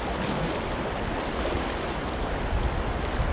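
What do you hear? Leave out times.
Mountain stream rushing steadily, swollen and running high with snowmelt.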